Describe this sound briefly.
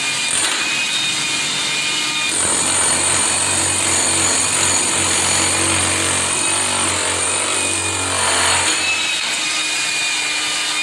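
Hilti TE 800-AVR electric demolition hammer chiseling a concrete wall, hammering without a break.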